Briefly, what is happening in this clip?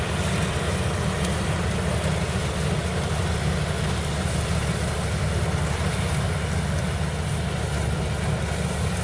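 Kubota DC-95GM rice combine harvester running steadily under load while cutting and threshing ripe rice: an even diesel-engine drone mixed with the constant rushing clatter of the cutter and threshing drum.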